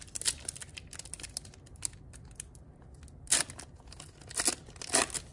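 A foil trading card pack being torn open by hand and its wrapper crinkling: a quick run of crackles, then several louder crinkles about three and a half and four and a half seconds in as the cards are pulled out.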